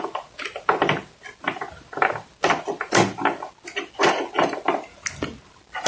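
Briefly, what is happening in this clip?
Irregular light metal clicks and clacks from a smart-lock cylinder being pushed and fitted through a mortise lock's cylinder hole, with its parts knocking and sliding against the lock body.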